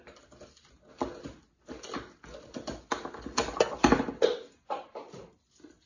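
Flower stems and packaging being handled and trimmed: a run of rustles and sharp clicks, loudest about four seconds in.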